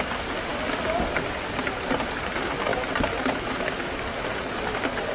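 Rain on a window pane: a steady hiss with scattered sharp drop taps. Soft, indistinct café chatter murmurs underneath.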